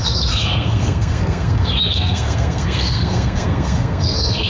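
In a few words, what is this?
bird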